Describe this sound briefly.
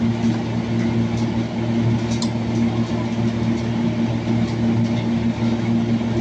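Steady low electrical hum.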